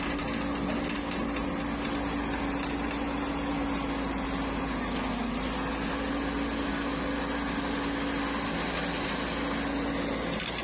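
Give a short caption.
Caterpillar E120B hydraulic excavator's diesel engine running under load as it digs and swings, a steady drone whose pitch sags briefly a few times as the hydraulics take load.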